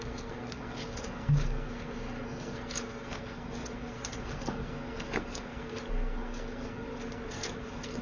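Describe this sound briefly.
Trading card packs and cards being handled: scattered light clicks and snaps.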